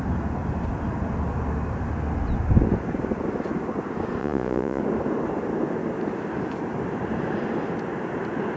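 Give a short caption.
Bombardier CRJ-900's twin rear-mounted General Electric CF34 turbofans landing.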